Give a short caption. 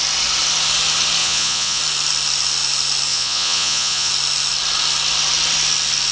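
Angle grinder with a flap disc grinding the steel teeth of a hedge trimmer blade set to sharpen them. The grinder's motor holds a steady note under the continuous grinding noise of the disc on the steel.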